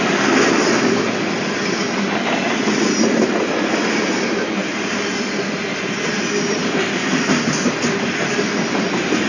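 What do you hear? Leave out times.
Canadian Pacific freight train of covered hopper cars rolling past: a steady rumble and rattle of steel wheels on rail, with clickety-clack as the wheels cross rail joints.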